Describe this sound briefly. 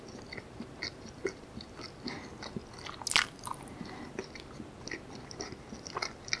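Close-miked chewing of soft steamed rice cakes (jangijitteok, leavened with rice wine, with a sweet red bean filling): a run of small mouth clicks and smacks.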